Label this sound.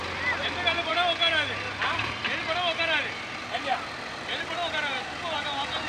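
diesel engine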